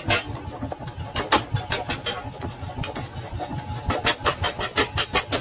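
Hand hammer striking a spring-steel knife blank on an anvil: quick runs of sharp metal-on-metal blows, about five a second at their fastest, with short pauses between runs, over a steady low hum.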